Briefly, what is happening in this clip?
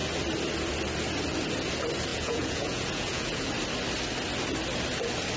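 Bottle filling line machinery running: a steady mechanical noise from the rotary turntable and conveyor.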